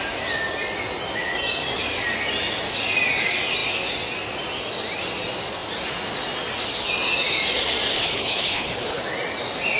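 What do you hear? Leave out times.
Birds calling and singing, many short chirps overlapping throughout, over a steady background hiss.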